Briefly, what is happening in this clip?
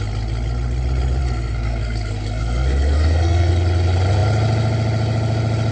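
Modified Jeep Grand Cherokee Trackhawk's supercharged 6.2-litre Hemi V8 idling steadily, loud.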